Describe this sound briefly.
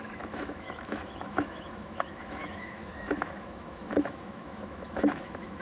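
Scratching, scuffling and sharp knocks of a bird shifting about on the floor and walls of a wooden nest box as it works its prey down whole.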